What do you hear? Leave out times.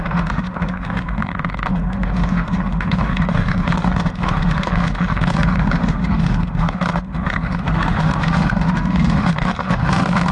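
Steady, loud ride noise of a bike travelling along a dirt trail, picked up by a camera mounted on it.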